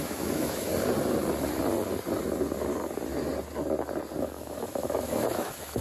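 Snowboards sliding over groomed snow: a steady rough scraping hiss, with wind on the microphone. A brief tap near the end.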